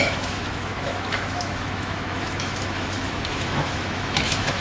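A spoon stirring a potato-and-pea samosa filling in a glass bowl, with a few sharp clicks against the glass, the last and loudest near the end. Under it runs a steady rush of wind and rain coming in through an open window.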